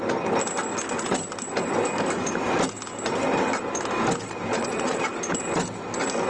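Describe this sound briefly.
Factory machine cutting steel rods into short pieces: a continuous mechanical clatter full of rapid, irregular metallic clicks and knocks over a steady machine whine.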